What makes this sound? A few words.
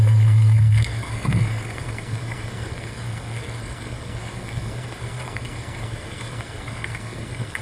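trolling motor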